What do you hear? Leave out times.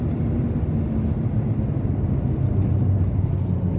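Cabin noise of a jet airliner decelerating on a wet runway just after touchdown, spoilers raised: a loud low engine and rolling rumble that slowly eases.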